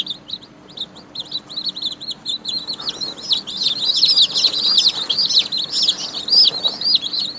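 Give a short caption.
Newly hatched chicken chicks peeping, many at once, a dense stream of short high-pitched chirps that swells and thins without stopping.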